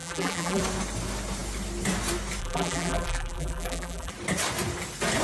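Ilapak vertical form-fill-seal bagging machine running: a steady hum broken by pairs of sharp mechanical strokes, one pair about every two and a half seconds, as the machine cycles through forming and sealing bags.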